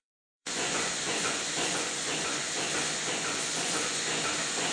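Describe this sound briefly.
Milking parlour machinery running: a loud, steady hiss with a faint, regular pulsing, typical of a milking machine's vacuum line and pulsators at work.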